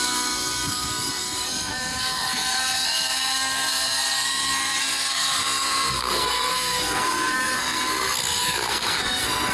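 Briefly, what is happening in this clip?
Gaui NX7 radio-controlled helicopter's smoking glow-fuel engine and rotors spooling up.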